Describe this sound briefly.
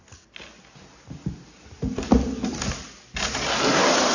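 A cardboard shipping box scraping and knocking.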